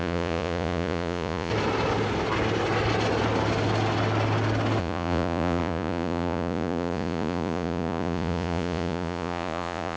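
U.S. Marine Corps VIP transport helicopter running with its rotors turning: a steady low rotor beat over turbine and blade noise. The sound dips briefly about nine seconds in, then comes back fuller.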